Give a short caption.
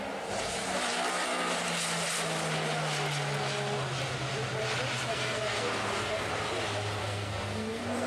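Super 1600 rallycross car's engine running, its note falling slowly and steadily in pitch as the car slows, with spectators' voices underneath.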